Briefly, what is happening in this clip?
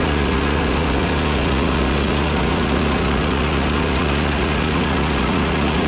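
The Kohler Command PRO engine of a Woodland Mills portable band sawmill running steadily while the band blade cuts lengthwise through a log.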